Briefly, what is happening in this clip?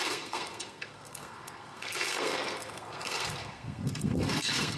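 Chain hoist lifting a crawler transmission: repeated metal clanks and knocks of chain and steel parts.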